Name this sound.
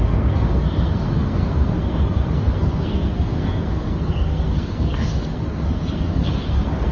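bird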